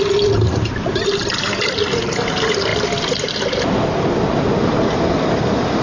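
Water pouring from a plastic jug's spigot into a stainless steel percolator coffee pot, its note rising slightly as the pot fills. About three and a half seconds in it changes suddenly to a steady even hiss: the propane camp stove burner heating the steaming pot.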